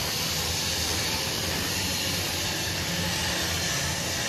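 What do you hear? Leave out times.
Steady hiss with no pitch, strongest in the upper range and even throughout: the background noise of a working shipyard.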